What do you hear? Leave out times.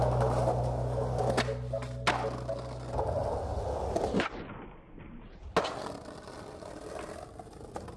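Skateboard on concrete steps and pavement: a run of sharp board clacks from pops and landings.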